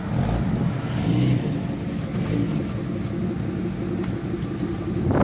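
Off-road 4x4 engine running steadily, getting a little louder near the end.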